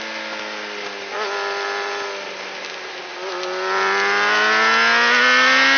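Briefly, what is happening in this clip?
Sport motorcycle engine at racing speed. The revs fall off.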